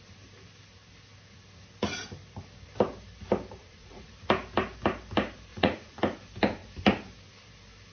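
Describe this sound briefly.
A chef's knife cutting a courgette on a marble board, each stroke ending in a sharp click of the blade on the stone.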